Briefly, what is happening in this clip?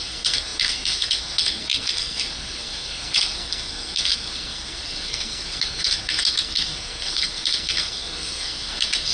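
Computer keyboard being typed on in irregular bursts of keystrokes with short pauses between them.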